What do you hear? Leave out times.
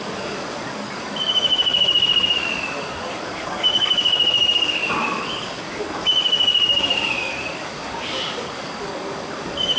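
Animal calls in the open.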